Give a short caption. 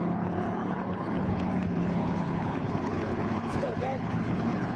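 A pack of stock cars racing around a short oval, many engines running together in a steady loud drone, with indistinct voices over it.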